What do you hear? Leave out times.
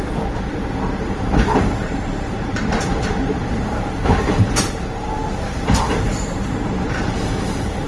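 Isumi Railway KiHa 350 diesel railcar running along the line, heard from inside the car: a steady diesel engine hum under repeated clacks of the wheels over rail joints.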